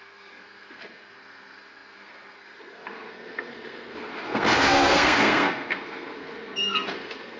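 Concrete block making machine running: a steady hum from its electric motor and hydraulics, building up from about two and a half seconds in to a loud, harsh burst of noise that lasts just over a second, then a few short clanks.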